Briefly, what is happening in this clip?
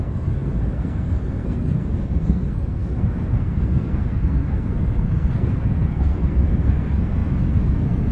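Distant freight train rolling by, a steady low rumble of moving cars.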